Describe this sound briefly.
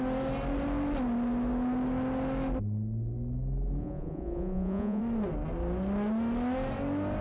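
Nissan GT-R R35's twin-turbo 3.8-litre V6, tuned to about 600 hp, through a titanium exhaust, accelerating hard.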